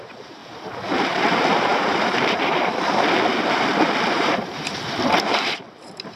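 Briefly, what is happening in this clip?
Wind rushing over the microphone of a camera on a paraglider in flight.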